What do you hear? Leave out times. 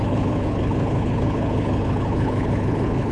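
A 1980 Gilson garden tractor's 16 hp Briggs & Stratton opposed-twin engine, just started and running.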